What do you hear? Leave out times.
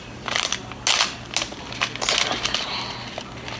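Beads being handled and worked into slime.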